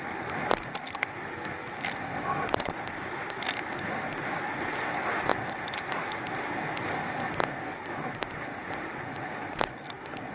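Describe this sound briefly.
A Thundercat inflatable racing boat running hard through swell: the outboard engine's steady drone under rushing wind and water, broken by frequent sharp irregular slaps and knocks as the hull bangs over the waves.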